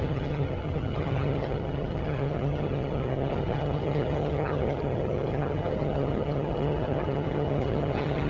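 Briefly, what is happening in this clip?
R42 subway car running through a tunnel, heard from inside the front car: a steady loud rumble of steel wheels on rail and traction motors, with a few sharp clicks along the way.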